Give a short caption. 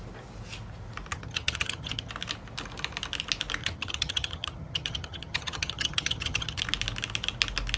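Continuous typing on a Montage prototype tenkeyless mechanical keyboard with lubed Gateron Tealios linear switches in Cherry top housings, 60 g springs, on a 1.5 mm aluminium top-mount plate.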